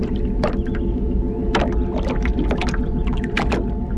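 Dark ambient drone from a trailer score: several low sustained tones held together, with scattered sharp clicks and creaks throughout.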